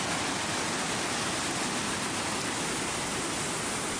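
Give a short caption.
River in flood rushing through whitewater rapids, a loud, steady, unbroken rush of water, the river running high over its banks with rain and snowmelt.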